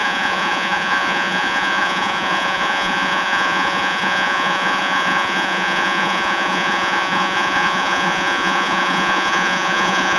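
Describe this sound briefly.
Small benchtop metal lathe running steadily with a motor whine, its tool turning down a white plastic rod.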